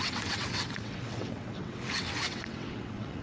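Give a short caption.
A fishing cast: the reel spool whirs as line pays out, falling in pitch as the lure flies.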